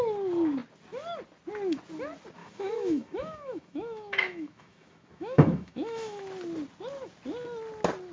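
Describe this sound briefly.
A pet animal crying out again and again: about a dozen short calls, each rising and falling in pitch.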